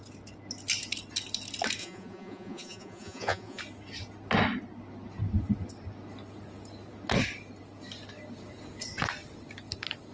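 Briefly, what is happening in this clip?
A gold beaded necklace and pendant being handled: scattered, irregular light clicks and clinks of the metal beads, with soft rustling in between.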